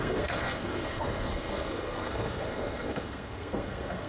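A surfcasting rod swishing through a long cast about half a second in, then the line hissing off the reel's spool for about two and a half seconds until it stops.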